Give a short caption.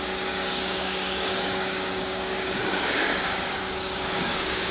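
Pressure washer running steadily: its motor and pump hum without a break while the spray hisses, rinsing soap foam off a car.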